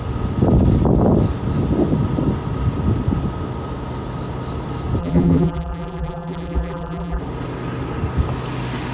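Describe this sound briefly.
Semi trucks' diesel engines idling at a railroad crossing.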